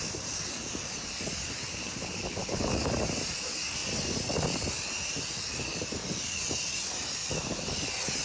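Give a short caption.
High-pressure car-wash wand spraying onto a car.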